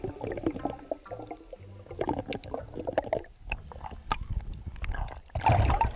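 Muffled underwater gurgling and bubbling picked up by an underwater camera, with scattered clicks and a louder burst about five and a half seconds in.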